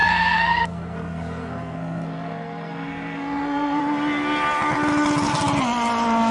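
Race-car tyres squealing in a hard skid that cuts off abruptly about a second in. Then a race car's engine rises steadily in pitch and drops sharply near the end as it goes past.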